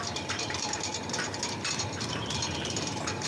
Rye Harbour, Icklesham, East Sussex, UK - Masts and sail cables blowing in the wind
This is the sound of sail cables clanging against masts at Rye Harbour. It was one of those super cold but bright, brisk days and the wind was up. You can hear little devices on the masts - clips and d-hooks etc. - being battered about, and some stuff on the floor being moved by the wind. It took me a while to find a nook where the wind wasn't going directly through my windshield and onto the mics but eventually I found a little place where I could lean in and somehow shelter the EDIROL R-09 from the worst of the gusts. It's still a windy recording, but then it was a windy day. I could have stood and listened for hours.
1 February 2015, 12:10